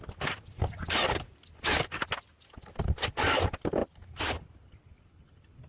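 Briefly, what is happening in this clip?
Irregular knocks, clacks and scrapes of pine boards and hand tools being handled and set down on a wooden workbench, with short quiet gaps between.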